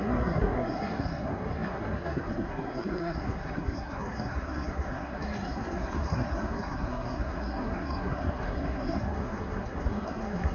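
Diesel locomotives of an approaching freight train, led by a Norfolk Southern GE ES44DC with its V12 diesel, running with a steady low rumble.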